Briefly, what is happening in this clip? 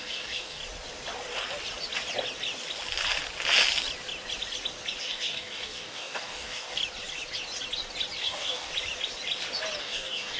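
A chorus of birds chirping and twittering continuously.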